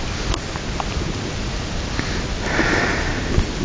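A soft, breathy sniff about three seconds in, with a few sharp, light clicks before and after it.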